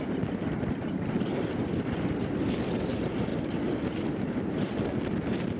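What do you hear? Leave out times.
Strong force-6 wind buffeting the camera microphone as a loud, steady rumble.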